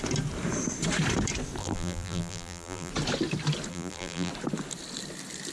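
Irregular knocks and thuds of gear being handled inside a small fishing boat's hull, a deck hatch lid among them. They are loudest and most frequent in the first couple of seconds and thin out after that.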